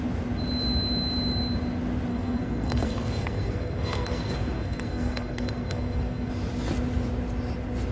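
Indoor restaurant room tone: a steady low hum with a constant droning note, a brief high-pitched tone about half a second in, and scattered clicks and knocks of a phone being handled and set down on a table.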